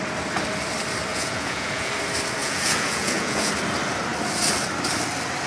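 Steady hiss and rumble of a street-stall wok on a gas burner, the corn in it frying, with two brief sharper sounds about two and a half and four and a half seconds in.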